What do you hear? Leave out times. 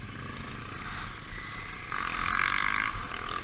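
Suzuki V-Strom 650 motorcycle riding along, heard as wind rush and engine noise on a helmet-mounted camera.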